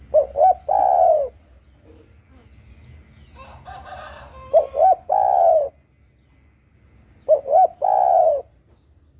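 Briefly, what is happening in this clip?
A female spotted dove cooing, calling to a male.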